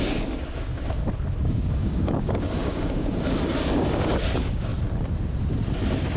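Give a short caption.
Wind buffeting the camera microphone as a snowboard runs down a groomed slope. Over the steady rumble.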